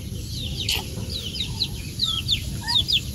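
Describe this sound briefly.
Chickens chirping and peeping: a busy stream of short, high, falling chirps.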